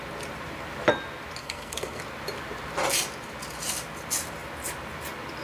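Close-up eating sounds: a chopstick clinks once against a dish about a second in, ringing briefly, then several short wet chewing and mouth noises follow.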